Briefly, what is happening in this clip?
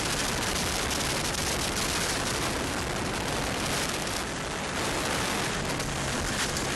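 70 hp outboard motor driving a small boat at speed, largely buried under loud, steady wind noise on the microphone.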